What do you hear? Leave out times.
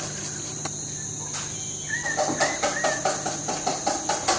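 Insects droning in a steady, high-pitched chorus.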